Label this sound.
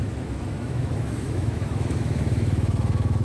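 engine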